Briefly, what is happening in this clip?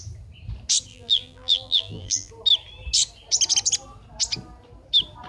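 Caged male kolibri ninja sunbird chirping rapidly and without pause.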